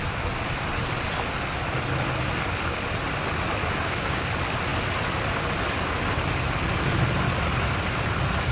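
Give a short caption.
Propane turkey fryer running: a steady rushing noise from the burner flame and the oil frying the turkey in the pot.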